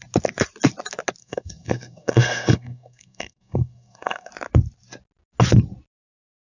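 A knife cutting into the rock-hard crust of a baked gluten-free bread roll on a wooden chopping board: a run of short crackles and crunches with a longer sawing stroke, and a sharper crack near the end.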